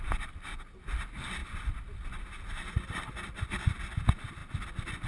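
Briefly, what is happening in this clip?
Rumbling, rustling noise from a GoPro strapped to a dog's back, rubbed and jostled by its harness and fur as the dog moves, with scattered sharp knocks.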